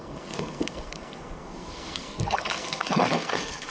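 Water lapping and splashing against a kayak hull, soft at first, then a run of small knocks and splashes in the last two seconds.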